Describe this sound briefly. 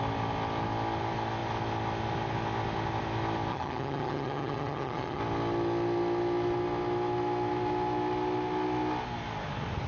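A motor vehicle's engine running steadily at a constant pitch.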